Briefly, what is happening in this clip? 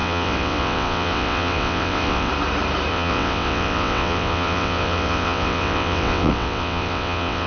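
Tata 407 mini bus's diesel engine running steadily.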